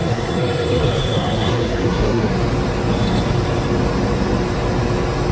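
KeyMe key-duplicating kiosk's cutter running as it cuts a metal key blank: a steady mechanical whir with faint, steady whining tones.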